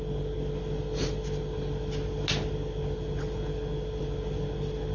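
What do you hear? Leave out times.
Scattered faint clicks of a person eating by hand, handling a small piece of food and chewing, over a steady electrical hum.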